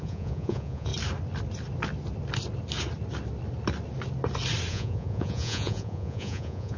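Small garden trowel stirring and scraping through potting soil in a flowerpot: irregular crunching scrapes and scuffs.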